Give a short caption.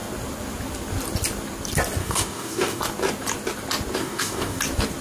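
Close-up eating sounds: a man chewing mouthfuls of watery panta bhat (soaked rice) eaten by hand.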